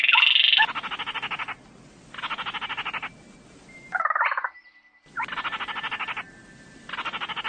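Calls of small crakes: fast, dry rattling trills, each under a second long, repeating about every second and a half. A louder, higher call comes at the start, and a call falling in pitch comes about halfway.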